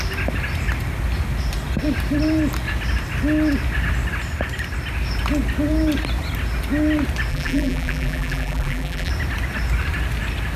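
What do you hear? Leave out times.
Two great horned owls hooting.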